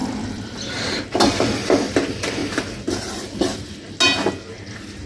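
Wooden spatula stirring cabbage curry in a metal wok, with scattered sharp knocks and scrapes against the pan, the strongest a bit over a second in and about four seconds in.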